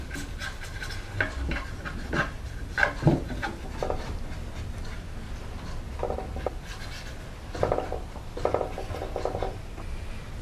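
Small paintbrush stroking liquid finish onto carved wood in soft, scratchy strokes, with scattered light clicks and taps.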